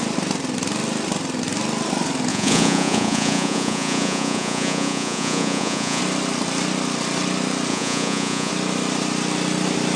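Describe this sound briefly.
5 HP Briggs & Stratton single-cylinder four-stroke engine running fast.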